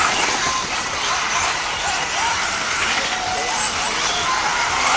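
Electric-powered 1/10 off-road RC buggies racing: high-pitched motor whines that rise and fall with the throttle, over a steady hiss of tyres on the track.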